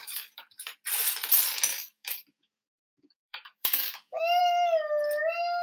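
Loose plastic LEGO bricks clicking and rattling as a hand rummages through a pile of pieces on a wooden table, with a burst of clattering about a second in. Near the end comes one long, slightly wavering, high-pitched vocal note.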